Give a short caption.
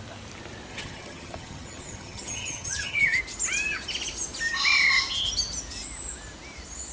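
Small birds chirping in two spells of quick, arching notes over a faint steady hiss of the riverside.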